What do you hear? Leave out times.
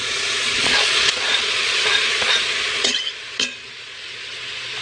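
Onions and vegetables sizzling in hot oil in the steel inner pot of an Instant Pot, stirred with a silicone spoon that knocks and scrapes against the pot.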